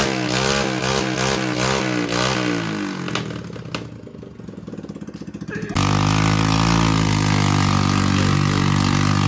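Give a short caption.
Straight-piped Hammerhead go-kart engine, running with its exhaust removed.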